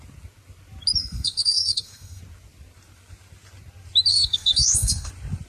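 A small bird singing two short warbling, whistled phrases, about half a second in and again about three and a half seconds in, with faint low thumps around the second phrase.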